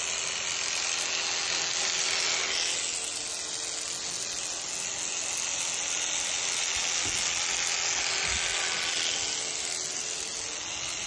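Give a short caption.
Electric livestock shearing handpiece running steadily as its blades cut through llama fleece.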